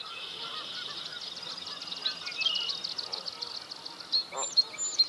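Canada geese honking, the clearest honk near the end, over continuous high-pitched bird chirps and trills.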